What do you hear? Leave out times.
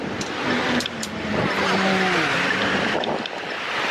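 Cars passing on a city street, their tyre and engine noise swelling and fading, with a few short clicks.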